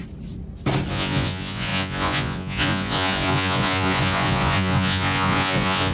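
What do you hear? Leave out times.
Clear plastic flower-wrapping film crinkling and crackling as it is handled and wrapped around a block of wet floral foam.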